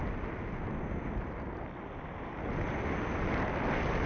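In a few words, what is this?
wind noise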